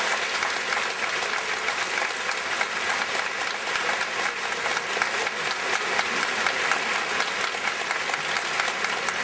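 Large hall audience applauding steadily, dense clapping for a point just awarded.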